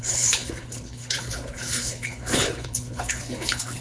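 Wet eating sounds: fingers squishing and mixing dhido through soupy curry in steel plates, a scatter of short wet smacks and squelches.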